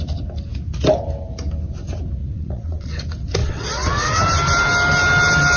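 A scratch-off card is scraped with a small metal tool, with one sharp click about half a second in. About three seconds in, a squeezed rubber toy lets out a long whistling tone that rises, holds, then falls, and starts again near the end.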